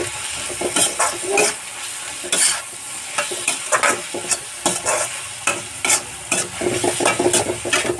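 A spatula stirring and scraping spiced mixed vegetables around a metal kadhai in irregular strokes, with the vegetables frying over the gas flame.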